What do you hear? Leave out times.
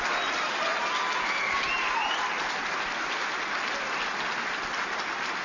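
A large crowd applauding.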